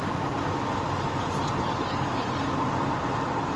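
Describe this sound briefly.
Car driving at highway speed heard from inside the cabin: a steady drone of engine and tyre noise.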